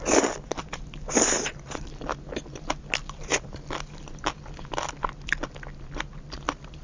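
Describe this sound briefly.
Close-miked eating: biting and chewing soft, sauce-glazed braised meat, with louder wet bites and sucks at irregular moments. A low steady hum runs underneath.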